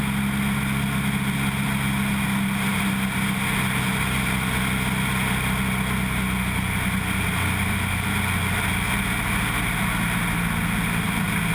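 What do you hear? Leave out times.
Single-engine floatplane's piston engine and propeller droning steadily in cruise flight, with air rushing past a mic mounted outside the aircraft.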